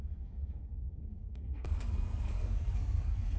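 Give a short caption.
Steady low rumble of a ferry's engines and machinery.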